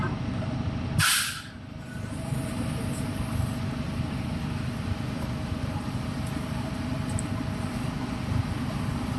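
Steady low rumble of wind buffeting the microphone, with one short, sharp hiss about one and a half seconds in.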